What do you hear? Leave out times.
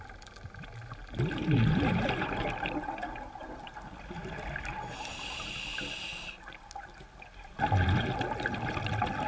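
Scuba diver breathing through a regulator, heard underwater through the camera housing.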